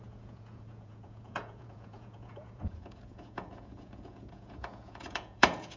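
Hand screwdriver driving a screw back into an oven's metal panel: scattered small clicks and taps about a second apart, with a louder cluster of clicks near the end.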